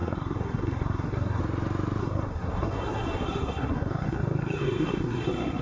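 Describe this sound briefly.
Yamaha sport motorcycle's engine running while riding slowly through city traffic.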